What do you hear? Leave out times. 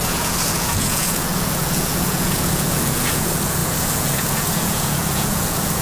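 Crepe sizzling on a round hot crepe griddle, a steady hiss.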